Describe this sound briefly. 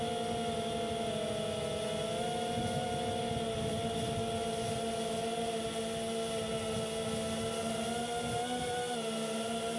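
FPV quadcopter's electric motors and propellers whining steadily.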